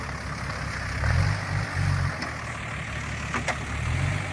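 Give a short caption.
A Nissan off-road 4x4's engine idles close by.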